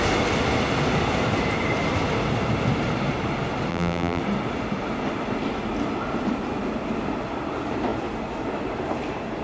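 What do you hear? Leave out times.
Seoul Metro Line 1 electric multiple unit pulling out and accelerating away.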